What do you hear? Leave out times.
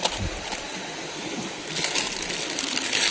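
River water running steadily.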